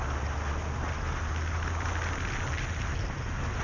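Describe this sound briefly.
A Yamaha FJR1300A motorcycle under way: heavy wind buffeting on the bike-mounted microphone over the steady running of its inline-four engine and road rumble, loud and even throughout.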